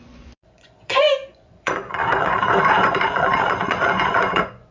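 A drinking glass rattling and clinking against the mouth of a glass beer bottle for a couple of seconds, then one sharp clink near the end, the strike that sets the beer foaming up out of the bottle.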